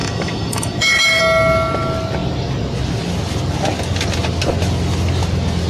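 A hard object is knocked once about half a second in, giving a sharp clink that rings on with a bell-like tone and fades over a second or so, as rubbish is gathered up. A steady low hum runs underneath.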